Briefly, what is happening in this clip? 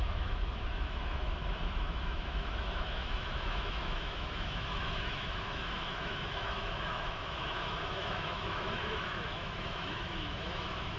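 Airbus A330-343's Rolls-Royce Trent 700 jet engines running as the airliner taxis past, a steady rush of jet noise with a faint whine, easing slightly as it moves on.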